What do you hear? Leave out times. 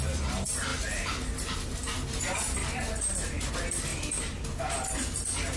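A dog whining and whimpering off and on, with small cutlery clinks.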